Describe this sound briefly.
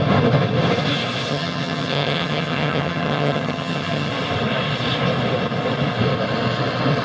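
Steady AM radio static from a Kraco KID-581H radio tuned between stations during a night-time band scan: an even rushing noise with a few faint steady whistles and no station audio coming through.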